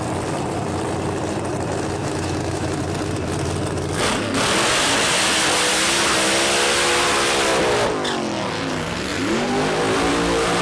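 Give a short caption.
Top Alcohol Funny Car engines, supercharged methanol-burning V8s, running loud.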